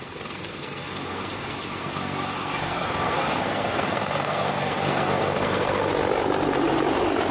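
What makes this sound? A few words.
helicopter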